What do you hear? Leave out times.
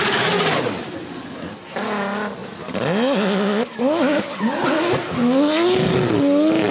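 Drift car engines revving hard and repeatedly rising and falling in pitch during smoky donuts, with tyre squeal.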